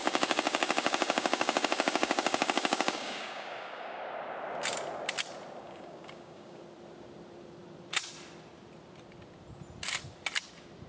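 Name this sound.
machine gun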